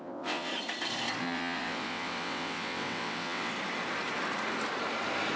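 Car engine cranked by its starter for under a second, catching about a second in with a brief rise in revs, then running steadily.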